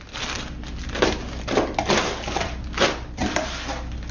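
Clear plastic zip bag crinkling and crackling in the hands as a drill press arbor is handled inside it, in irregular crinkles.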